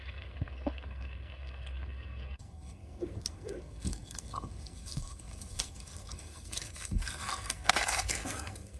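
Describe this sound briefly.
Footsteps crunching in dry leaf litter and scattered handling knocks around a hand-operated washing machine.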